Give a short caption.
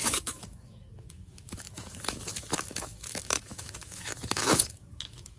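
Plastic packaging and white foam wrap crinkling and tearing as hands unwrap a parcel item, in irregular crackles with a few louder sharp snaps.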